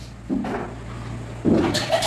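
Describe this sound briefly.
Irregular sharp knocks and scrapes of hand tools chipping old, poorly bonded paint off a plastered wall, over a steady low hum.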